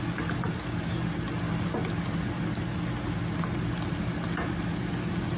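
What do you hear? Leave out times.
Shrimp sizzling and bubbling in sauce in a frying pan under a steady low hum. A spatula stirs them.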